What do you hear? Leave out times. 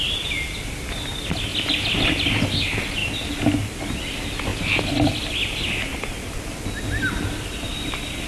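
Small songbirds chirping and trilling in the surrounding forest, scattered high calls over a steady faint background hiss.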